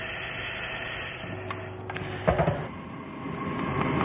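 Low kitchen background: a steady hiss, then a few soft knocks and clinks of kitchenware about two and a half seconds in.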